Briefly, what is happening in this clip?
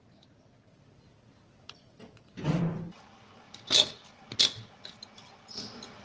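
Sewing tools being handled on a worktable: a brief rustle.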